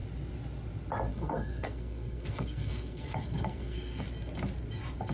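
Dry raw rice poured into a nonstick pot of hot oil and garlic with a short hiss at the start, then a plastic spoon stirring and scraping the grains, with light clicks against the stone-coated pot as the rice is toasted before cooking.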